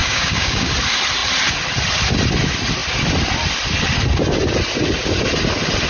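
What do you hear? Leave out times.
Steady hiss of water from a fire hose spraying a car fire, with an engine running underneath.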